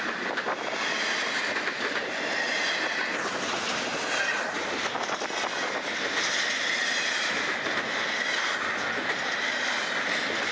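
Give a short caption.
Double-stack intermodal well cars of a freight train rolling past close by: the steady rumble of steel wheels on rail with a continuous, wavering high squeal from the wheels and scattered clicks over rail joints.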